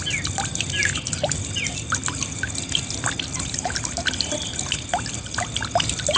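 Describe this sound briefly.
Water trickling and dripping, a dense, continuous patter of small drops and short bubbly plinks.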